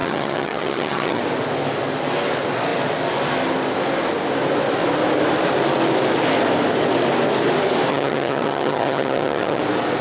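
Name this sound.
race car engines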